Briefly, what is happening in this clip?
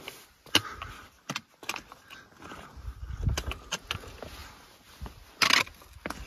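Footsteps on loose talus: boots crunching over rock, with stones clicking and knocking against each other at an uneven pace.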